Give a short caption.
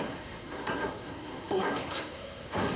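Scattered clicks, taps and knocks of a screwdriver and hands working on a tumble dryer's sheet-metal front panel as its top screws are undone.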